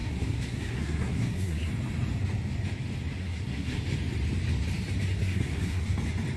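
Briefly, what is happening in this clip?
Freight train of open-top gondola cars rolling past: a steady heavy rumble of steel wheels on the rails.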